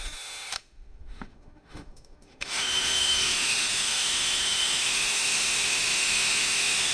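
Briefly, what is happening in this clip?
Cordless drill turning a Forstner bit through a Kreg hinge jig into a white plastic panel.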